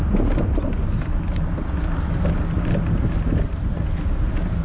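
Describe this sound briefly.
Wind buffeting the microphone of a camera on a moving front-box cargo bike, with a steady rush of tyres on a wet, slushy road and scattered small clicks and rattles.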